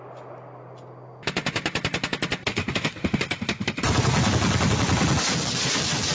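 Rapid automatic fire from a BMPT-72 Terminator 2 tank support vehicle, with rounds striking and shattering a target bus. It begins suddenly about one and a half seconds in as a fast, even stream of shots, roughly ten a second, and grows louder and denser about three and a half seconds in.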